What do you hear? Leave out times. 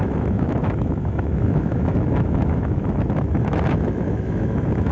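Wind buffeting the microphone over a Yamaha Aerox V2 scooter running under steady throttle as it is ridden uphill, its CVT freshly cleaned.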